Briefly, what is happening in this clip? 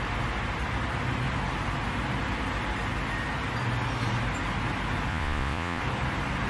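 Steady background noise: an even hiss over a low rumble, unchanging throughout.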